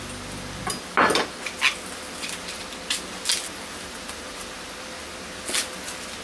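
Misono chef's knife on a wooden cutting board while cutting a Japanese long leek: a few sharp, separate knocks of the blade on the board, the loudest about half a second in, with softer ones scattered after.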